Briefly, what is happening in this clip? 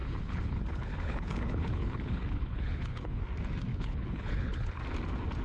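Wind buffeting the microphone over the rumble of a mountain bike's tyres on a rough trail.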